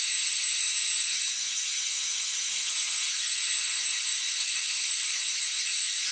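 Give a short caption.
Grizzly G4003G metal lathe turning a steel bolt, the cutting tool taking a cut as the chuck spins: a steady, high-pitched hiss and whine.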